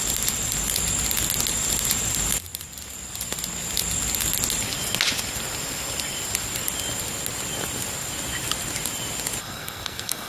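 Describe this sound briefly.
Wood campfire crackling, with scattered sharp pops and two much louder snaps.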